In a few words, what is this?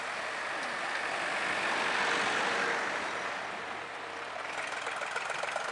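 tractor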